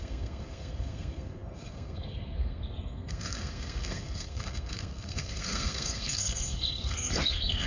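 Woodland songbirds chirping, with close rustling and crackling from about three and a half seconds in: a plastic carrier bag being handled, and a straw-and-birch-bark tinder nest burning in a small hobo stove.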